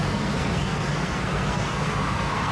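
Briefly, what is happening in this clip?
Highway traffic driving past close by: trucks, cars and motorbikes, a steady drone of engines and tyres that swells as each vehicle passes.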